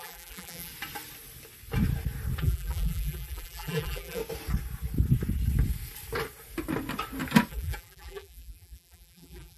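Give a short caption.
Long slotted metal spoon stirring and scraping onions and meat frying in a large steel pot over a wood fire, with a steady sizzle.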